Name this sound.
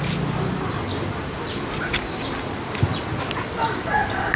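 birds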